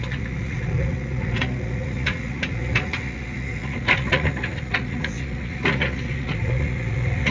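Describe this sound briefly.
JCB 3DX backhoe loader's diesel engine running steadily under load while the backhoe digs, with irregular scraping clatters as the bucket teeth break into dry, stony soil.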